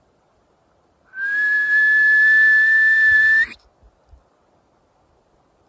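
A loud, long high whistle held on one steady note for about two seconds, rising slightly as it starts and flicking upward just before it cuts off sharply.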